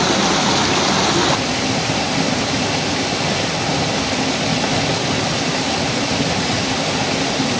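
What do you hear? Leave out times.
Shallow rocky stream running.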